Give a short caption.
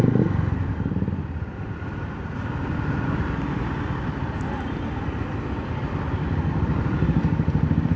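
Bajaj Dominar 400's single-cylinder engine running as the motorcycle rides through city traffic.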